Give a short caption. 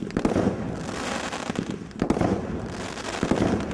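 Brothers 'Light Brigade' 500-gram firework cake firing shot after shot.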